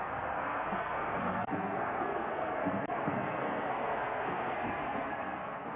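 Football stadium crowd noise, a steady even din of many voices, with a brief break in the sound just after three seconds in.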